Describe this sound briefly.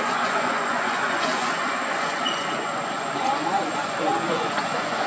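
Outdoor background of indistinct people's voices over steady traffic noise.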